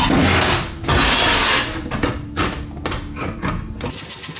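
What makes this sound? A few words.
sanding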